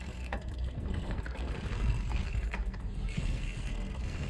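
Gravel bikes rolling over a cattle grid and on along a tarmac lane. A sharp clatter at the very start and a few clicks in the first seconds come over a steady low rumble of tyres and wind.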